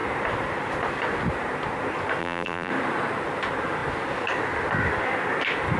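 Rolling pin flattening a small ball of wheat dough on a wooden board: faint, irregular light ticks as the pin knocks on the board, over a low steady hiss.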